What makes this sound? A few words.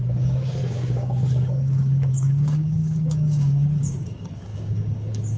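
quail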